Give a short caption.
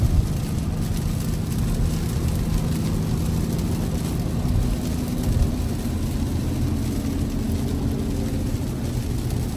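Steady low road rumble and wet-tyre noise heard inside a Tesla's cabin at highway speed in heavy rain, with rain on the car.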